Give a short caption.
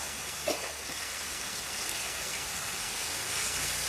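Water pattering and splashing like rain as the bucket chain of a bullock-driven Persian wheel lifts water and spills it back down the well.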